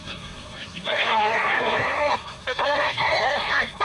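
A voice over a two-way radio in two bursts of about a second each, part of the winch-launch exchange confirming the 90 kg pre-tension asked for before a paraglider tow launch.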